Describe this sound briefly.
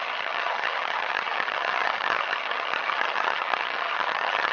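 Plarail toy shinkansen running on plastic track: a steady whirring rattle of its small battery motor, gears and plastic wheels, heard close up from on board.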